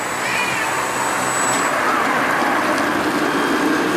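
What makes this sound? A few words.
RC airplane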